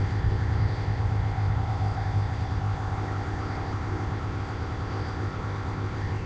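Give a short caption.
5.9 Cummins turbo-diesel engine idling steadily on its first startup after an overhaul.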